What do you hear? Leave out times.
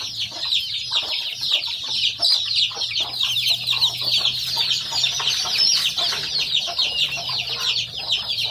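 A brood of newly hatched chicks peeping nonstop, a dense chorus of many rapid, high, falling peeps overlapping one another.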